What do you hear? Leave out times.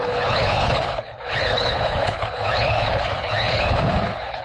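Electric RC monster truck driving fast on pavement, heard from on board: the motor and gears whine upward in pitch each time it accelerates, over steady rumble and hiss from the tyres and the rushing air. The sound cuts out briefly a few times.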